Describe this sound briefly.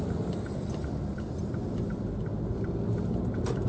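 Car driving, heard from inside the cabin with the rear door open: a steady engine and road rumble with wind noise. The engine note rises slowly as the car picks up speed.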